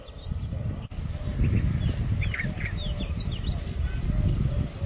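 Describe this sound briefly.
Birds calling in a field: many short, high chirps and whistles from small birds, over a row of low, evenly repeated calls.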